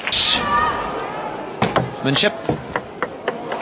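Table tennis serve that goes into the net: a crisp tick of the bat on the ball, then a run of light clicks as the celluloid ball hits the net and bounces out on the table. A brief loud hiss comes just before, near the start.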